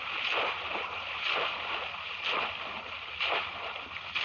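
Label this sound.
water splash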